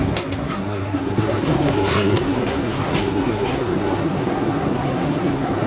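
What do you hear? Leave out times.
Steady hum of a Stadler Regio-Dosto (SBB RABe 511) double-deck electric train standing with its onboard equipment running.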